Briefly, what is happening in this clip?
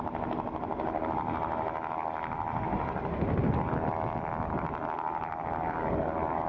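Medical transport helicopter running loudly and steadily, with rotor and turbine noise.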